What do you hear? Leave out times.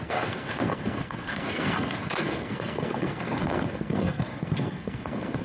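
Tent fabric rustling and flapping as it is pulled from its bag and shaken out, mixed with footsteps crunching in snow.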